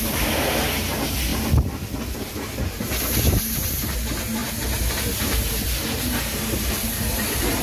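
A wash mitt scrubbing thick foam over a car's body panels, over a steady low machine hum and hiss. There are two soft knocks, about one and a half and three seconds in.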